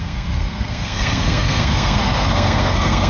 Soundscapes > Urban
A bus passing the recorder in a roundabout. The sound of the bus tires and engine can be heard with rain sound. Some distortion at the beginnig of the recording. Recorded on a Samsung Galaxy A54 5G. The recording was made during a windy and rainy afternoon in Tampere.
bus, passing, rain